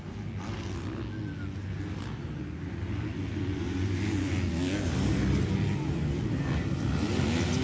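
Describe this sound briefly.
Motocross dirt bikes on the track, their engines revving up and down again and again as they accelerate and brake through the course.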